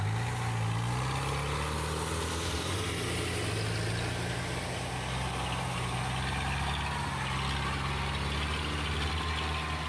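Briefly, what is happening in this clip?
Engines of rice-harvest machinery, a combine harvester and tracked rice-sack carriers, running under load, their speed rising and falling again and again.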